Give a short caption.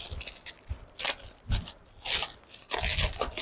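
Plastic bubble wrap crinkling and rustling as it is pulled off a perfume box, in a run of irregular crackles.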